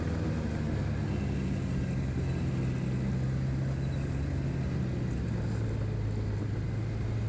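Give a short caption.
Snowmobile engine running steadily under way.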